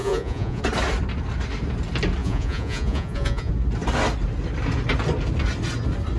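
A steel coal shovel scraping coal off the steel cab deck and pitching it into the firebox of a small 0-4-0 steam tank engine, with several scrapes and clanks about a second apart over a steady low rumble.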